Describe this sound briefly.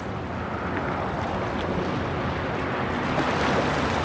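Wind and water lapping at a rocky riverbank.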